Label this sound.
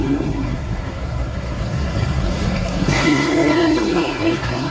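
road traffic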